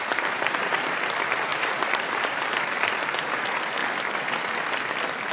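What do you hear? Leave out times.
Audience applauding.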